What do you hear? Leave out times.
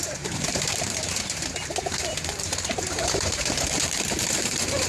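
A flock of domestic pigeons cooing, many low wavering calls overlapping.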